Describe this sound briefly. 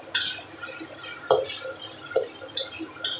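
A spatula scraping and knocking against a black wok while stir-frying diced onion, tomato and green chilli.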